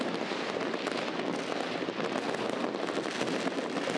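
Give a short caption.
Fireworks and firecrackers going off in a dense, continuous barrage: unbroken crackling and popping of many charges at once, steady in loudness, with no single bang standing out.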